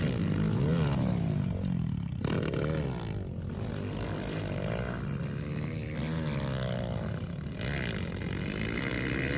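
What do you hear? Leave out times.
Several small pit bike engines racing past, revving hard and shifting so the pitch climbs and falls again and again.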